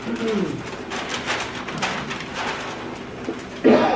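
A man coughing and clearing his throat: a short low voiced rasp, a run of rough coughs, then a louder cough near the end.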